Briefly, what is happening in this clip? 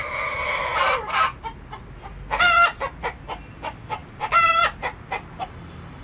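Chickens clucking.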